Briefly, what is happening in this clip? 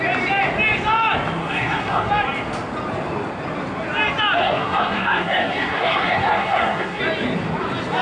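Several voices calling and chattering at once around a football pitch, with no clear words: players and spectators talking during a pause in play.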